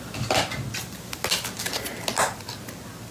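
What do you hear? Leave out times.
Trading-card packaging being handled close up: plastic wrap crinkling and tearing in irregular rustles and sharp clicks.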